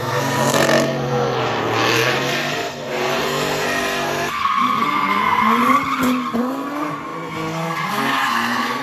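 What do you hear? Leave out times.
Cars doing donuts and drifts: engines revving up and falling back again and again.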